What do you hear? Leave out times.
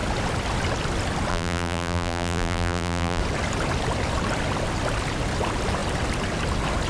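Steady rushing water noise, like a flowing stream, even and unbroken with no swells or pauses.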